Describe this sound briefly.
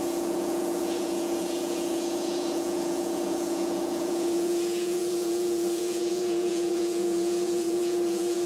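Air blow gun with a siphon bottle blasting slag abrasive at a rusty hammer head inside a blast cabinet.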